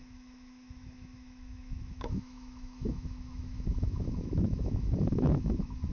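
Wind buffeting a helicopter-mounted camera's microphone, a low rumbling that grows loud from about three seconds in, over a steady low hum. A single sharp click about two seconds in.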